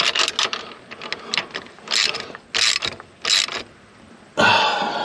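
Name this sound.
ratchet wrench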